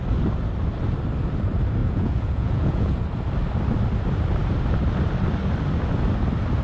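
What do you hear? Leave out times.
Steady wind noise buffeting the microphone of a camera on a moving car, with the car's low road and tyre noise underneath.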